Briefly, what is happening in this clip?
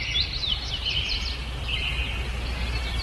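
Birds chirping: many short, quick, high chirps overlapping one another, fairly faint, over a low steady hum.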